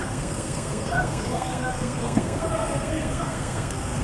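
Indistinct background talking over a steady low workshop noise, with no distinct tool sound.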